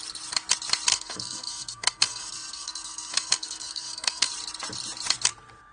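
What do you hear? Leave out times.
Sharp mechanical clicks, often in pairs at irregular intervals, over a hiss and a steady electrical hum.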